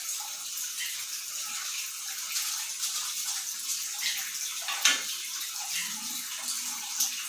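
Water pouring steadily from a pipe outlet into a fish pond, a continuous splashing rush, with one brief sharp knock about four and a half seconds in.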